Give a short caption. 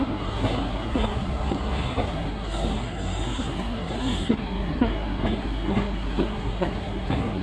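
East Coast HST's Mark 3 coaches rolling past slowly as the train departs: steady low rumble with wheels clicking and knocking over rail joints, and a few brief high squeaks.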